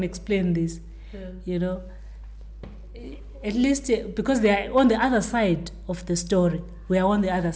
Amakhosi Cultural Centre, Makokoba, Bulawayo, Zimbabwe - this side and that side…
… Thembi continues pinpointing how she wants to re-stage and bring to life the inter-cultural clashes and fusions which the production portraits….
Thembi Ngwabi was trained as an actress at Amakhosi and performed as bass guitarist with the all-women band “Amakhosigasi”, she’s training young people as the leader of the Amakhosi Performing Arts Academy APAA.
The complete interview with Thembi Ngwabi is archived at: